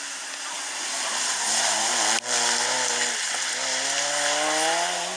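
Hatchback rally car's engine revving hard under acceleration, its note climbing, dropping briefly about three seconds in as the driver lifts or shifts, then climbing again. A single sharp click about two seconds in.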